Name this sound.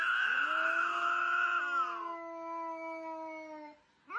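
cat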